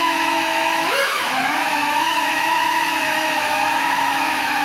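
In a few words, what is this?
drone motors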